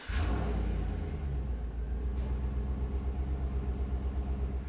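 A 2007 Chevrolet Silverado pickup's engine starting, with a brief flare of revs as it catches, then settling into a loud, steady idle with a low, even pulse.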